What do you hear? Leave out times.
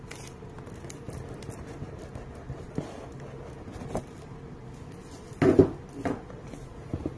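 Handling noise from a smartphone's retail box being opened: the box, its lid and the inner tray knock, scrape and click.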